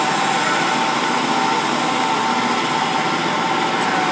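A steady mechanical drone with several held tones, even in loudness throughout.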